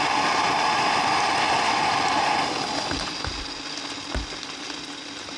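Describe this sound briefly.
Jetboil-style gas canister stove burning under a pot of water at a full boil: a steady hiss.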